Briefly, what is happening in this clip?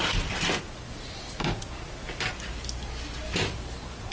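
A knife cutting through a rack of smoked pork ribs on a metal baking sheet, the blade scraping and knocking against the pan several times.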